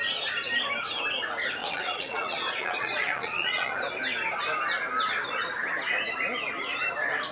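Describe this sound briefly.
White-rumped shamas (murai batu) singing continuously, several birds' fast, varied songs overlapping into a dense chorus of whistles, trills and harsh notes.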